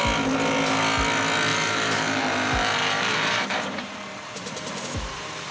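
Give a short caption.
Range Rover engine running steadily at low speed as the car crawls over rock, with a few low thumps.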